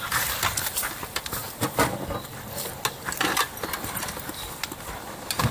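Footsteps and the knocking and clinking of a soldier's hanging field gear, such as a metal mess tin and gas-mask canister, as he walks. Irregular sharp clicks and knocks come every fraction of a second over a steady background hiss.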